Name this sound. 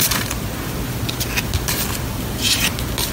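playing cards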